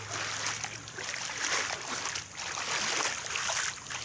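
Footsteps in sandals splashing through shallow standing water on a flat concrete roof, a series of uneven steps.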